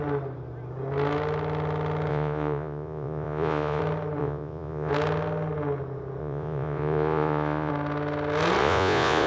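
A drag car's engine revving in swells about every two seconds, each blip rising and falling in pitch. About eight seconds in it opens up to full throttle with a sudden loud rush.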